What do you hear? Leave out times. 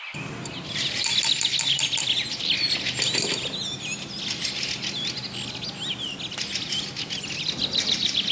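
Small birds chirping.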